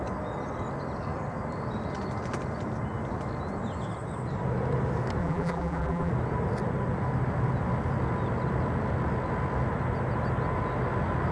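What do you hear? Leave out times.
Airbus A380's jet engines running at taxi thrust: a steady rumble with a thin high whine.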